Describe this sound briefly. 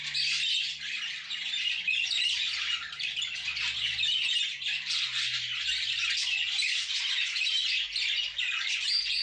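Budgerigars warbling and calling without a break: a dense, rapid, high-pitched chatter with squawks mixed in.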